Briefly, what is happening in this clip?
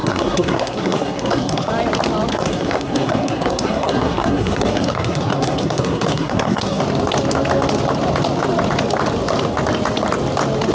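Many boots of a marching column tramping on a wet road, a dense, steady stream of footfalls, with spectators talking in the background.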